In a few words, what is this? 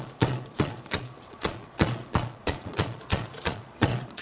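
food muddling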